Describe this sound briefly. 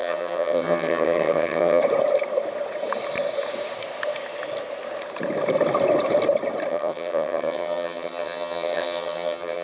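Scuba diver breathing through a regulator: a hissing inhale.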